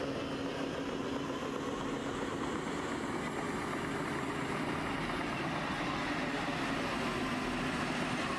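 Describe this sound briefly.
Diesel engine of a dump truck running steadily as its bed is tipped to unload dirt.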